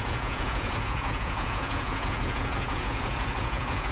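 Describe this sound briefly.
A boat's engine running steadily, a low rumble with no change in pace.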